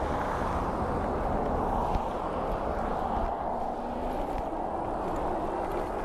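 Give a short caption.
Steady wind and road noise rushing over a helmet-mounted GoPro while riding an e-bike.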